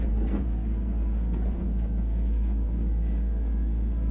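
Sany U35 mini excavator's diesel engine running steadily under working load, heard from the operator's seat, with a few light knocks within the first second as the boom and bucket move.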